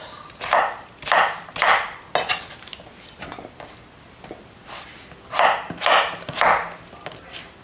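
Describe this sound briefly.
Santoku knife dicing zucchini on a wooden cutting board: sharp knife strikes against the board in quick runs of four to six, with short pauses between the runs.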